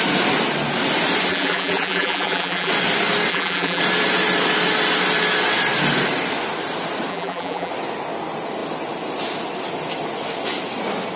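A handheld power tool's electric motor running with a loud airy whine at high speed, then dropping in pitch about five and a half seconds in and running on slower and unevenly.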